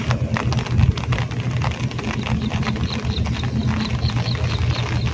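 Light rain falling on pond water, a faint irregular patter of drops. Through the middle a faint high chirp repeats a few times a second.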